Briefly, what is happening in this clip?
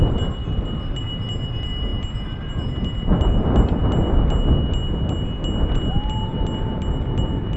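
Wind and road rumble from riding a bicycle in a large group ride.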